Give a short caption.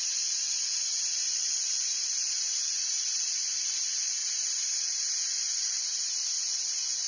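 Aluminium stovetop pressure cooker venting steam through its weight valve.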